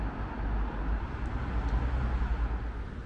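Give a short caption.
City street traffic: a steady low rumble of engines and tyres.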